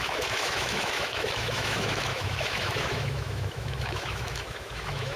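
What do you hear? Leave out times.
Shallow lake water sloshing and splashing around wading legs.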